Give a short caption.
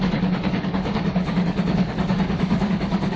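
German class 01 express steam locomotive approaching while working hard, its rapid exhaust beats growing steadily louder.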